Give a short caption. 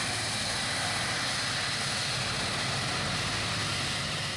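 Airbus A330-243 MRTT's two Rolls-Royce Trent 772B turbofans running at taxi power as the jet rolls past: a loud, steady jet rush with a low hum underneath.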